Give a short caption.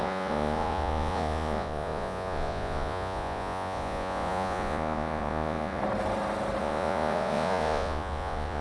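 A C6 Corvette's V8 running through a loud aftermarket exhaust under acceleration.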